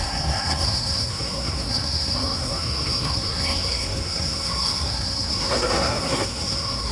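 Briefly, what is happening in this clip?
Insects chirring in a steady, high-pitched drone that pulses slightly.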